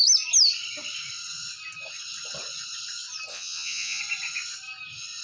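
Caged white-eye (pleci) singing a fast, loud run of sharp, high chirps that breaks off about half a second in, followed by fainter high chirping and a short trill near the middle.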